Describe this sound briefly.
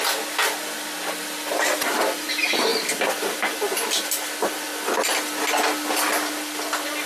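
Wooden pieces knocking and clacking as a slatted folding wooden dish rack and a wooden utensil caddy are handled, unfolded and set down on a wooden workbench: many light, irregular taps and clicks over a steady low hum.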